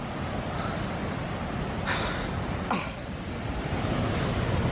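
Ragged Falls waterfall and its rapids rushing steadily, a continuous wash of white water. A brief faint higher sound cuts in about one and a half seconds in and again about two and a half seconds in.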